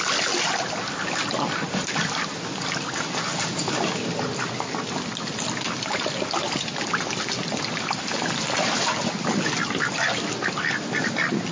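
White domestic ducks quacking now and then, with the splashing of a dog paddling in the water close by. It is loudest in the first second, and there is a sharp click about two seconds in.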